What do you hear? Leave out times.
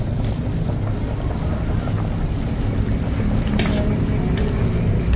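Metal ladle stirring and lifting soup in an aluminium pot on a portable gas stove: liquid sloshing, with a few sharp clinks of metal on metal over a steady low hum.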